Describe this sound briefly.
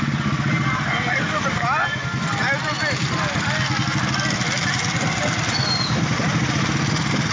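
Several small motorcycles running together at a slow riding pace, a steady engine drone.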